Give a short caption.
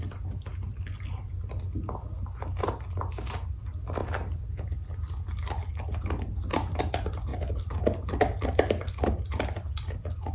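A dog crunching and gnawing on a rawhide bone, with irregular sharp cracks and clicks of chewing throughout.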